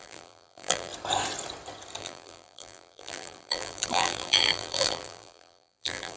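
Close-miked eating sounds: a person slurping and chewing spicy instant noodles with meatballs, in several short bursts separated by brief pauses.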